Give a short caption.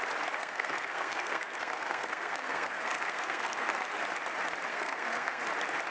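A large crowd clapping together in sustained, steady applause.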